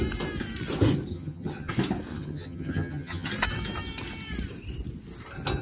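A goat kid bleating twice, each call about a second long: the first near the start, the second about three and a half seconds in.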